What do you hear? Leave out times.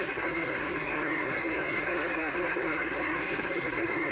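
Steady static hiss of 80-metre band noise from an Icom HF transceiver's speaker, tuned to 3.853 MHz with no station transmitting, over a faint low hum.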